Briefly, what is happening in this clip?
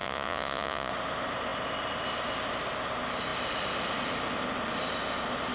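Class 66 diesel locomotive's two-stroke V12 engine running as it hauls a coal train round a curve.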